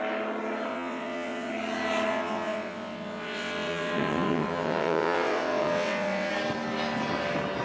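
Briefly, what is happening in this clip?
Ultralight trike's Rotax 532 two-stroke twin engine and propeller droning as it flies overhead.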